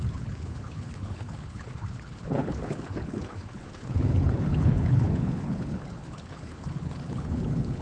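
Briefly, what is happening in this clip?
Heavy rain falling steadily, with thunder.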